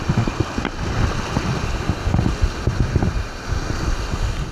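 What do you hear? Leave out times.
Shallow surf washing and splashing around legs wading through it, with wind rumbling on the microphone and scattered sharp knocks.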